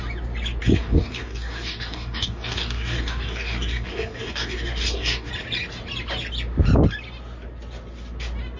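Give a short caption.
Budgerigars chattering and chirping in many short, busy calls. There are a few sharp knocks.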